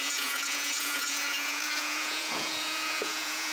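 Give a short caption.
Handheld rotary tool with a small sanding drum running at high speed while sanding a wooden carving smooth. Its steady whine sags in pitch several times as the drum is pressed into the wood and climbs back as the pressure eases.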